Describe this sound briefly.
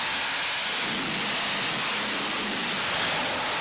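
High-pressure water jet from a 20-horsepower pressure washer rated 3,600 PSI at 8 gallons per minute, blasting a truck's tires and frame.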